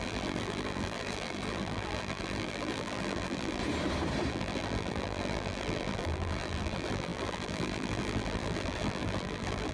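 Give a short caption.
Loaded freight train's tank cars rolling past: the steady noise of steel wheels on rail, with wheelsets clicking over the rail joints.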